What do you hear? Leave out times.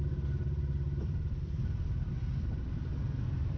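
Side-by-side UTV's engine running under way, heard from inside the cab.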